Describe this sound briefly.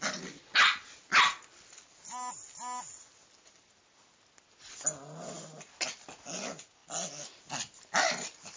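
Pomeranian and pit bull play-fighting: repeated short barks and growls.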